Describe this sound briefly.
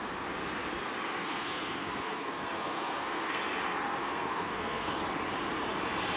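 Steady jet engine noise from a taxiing AirTran Boeing 717's rear-mounted Rolls-Royce BR715 turbofans at low thrust, a rushing hiss with a hum near 1 kHz that swells and eases slightly.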